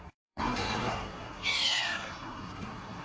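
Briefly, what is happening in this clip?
Domestic cats meowing repeatedly, several separate meows that fall or arch in pitch.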